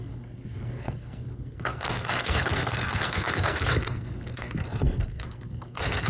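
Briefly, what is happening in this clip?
Parchment baking paper crinkling and rustling around a baked cheesecake as it is shaken. The crackling comes in two spells.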